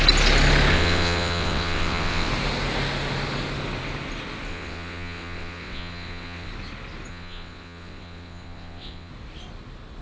Lufeng Rd., 田尾鄉陸豐村 - in the roadside
Traffic sound, sound of the birds
Tianwei Township, Changhua County, Taiwan, 6 April 2017